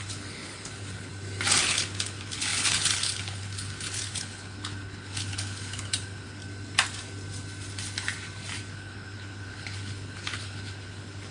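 Clear plastic wrapping crinkling as it is handled, loudest from about one and a half to three seconds in, then scattered small clicks and taps as a USB cable plug is fitted into a car charger, with one sharp click about six and a half seconds in. A steady low hum runs underneath.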